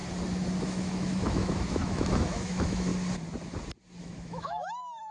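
Wind buffeting the microphone and rushing water, with the steady hum of the towing speedboat's engine, while riding a towed banana boat at speed. The sound cuts off abruptly about four seconds in. A few faint gliding, falling tones follow.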